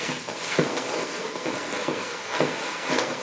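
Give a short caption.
Spoon stirring thick oatmeal cookie dough in a plastic mixing bowl: faint, irregular scrapes and knocks.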